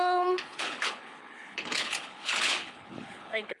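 A woman's voice held on one drawn-out note for about half a second, followed by scattered clicks and rustling noise, with talking again near the end.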